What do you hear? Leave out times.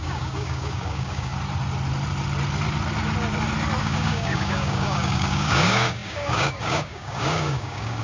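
Monster truck engine running loud and low, with its pitch rising and falling as it is revved a couple of times, over crowd voices.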